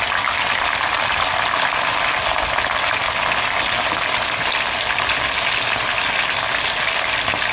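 Broad beans deep-frying in a saucepan of hot oil: a steady sizzle with many small crackles as the oil bubbles hard around the second batch.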